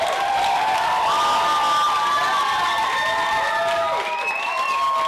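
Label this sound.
crowd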